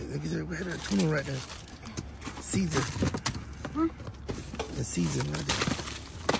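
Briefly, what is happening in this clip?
Plastic bags, candy wrappers and cardboard boxes crinkling, rustling and knocking as gloved hands sort through packaged Easter candy, with voices talking on and off over it.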